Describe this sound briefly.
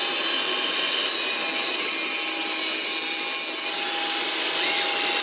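Vertical CNC panel machining centre cutting a wooden panel, with steady machine noise from its spindle and cutter in the wood.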